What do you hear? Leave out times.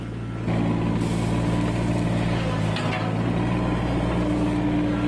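Kubota BX2370 compact tractor's three-cylinder diesel engine running under working load, its note shifting up and down several times, with a thin steady whine above it.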